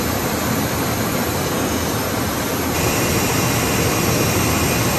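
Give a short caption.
Steady jet engine and airflow rush heard from inside a jet cockpit in flight.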